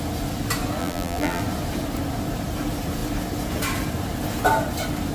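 Steady low roar of a commercial kitchen's gas range, with a few brief clinks of steel utensils against the pot as stock is poured into a large kadai.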